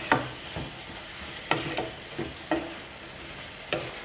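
Perforated wooden spatula scraping and knocking against a kadai as chunks of mixed vegetables in mustard paste are stirred, about seven strokes at an uneven pace, over a steady light sizzle of frying.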